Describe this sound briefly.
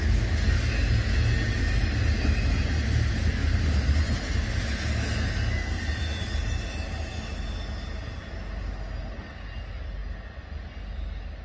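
A train's cars rolling over the rails, a low rumble that fades steadily as the train moves away, with a few faint high-pitched wheel squeals.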